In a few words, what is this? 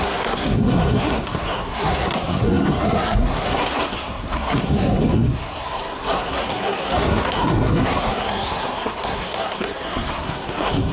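RC car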